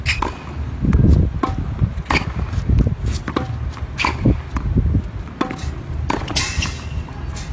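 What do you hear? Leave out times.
Tennis balls struck by rackets and bouncing on a hard court during a rally.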